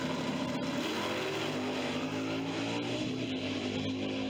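V8 drag cars, a red Ford Galaxie among them, launching hard off the starting line and accelerating down the strip. The engine note rises about a second in, then holds high.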